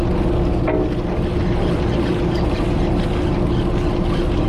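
A party boat's engines running with a steady low drone, with a constant hum note over a rumble of wind and water. A short call sounds about a second in.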